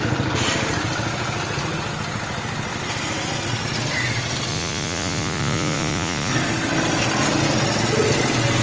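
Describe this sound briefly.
A 100cc single-cylinder motorcycle engine idling steadily.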